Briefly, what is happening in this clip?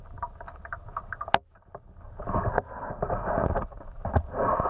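Muffled underwater sound of a small boat's outboard motor running: a steady low rumble with an even hum.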